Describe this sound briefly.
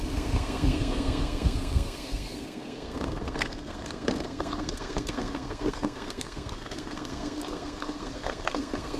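Mountain bike rolling fast over dirt singletrack.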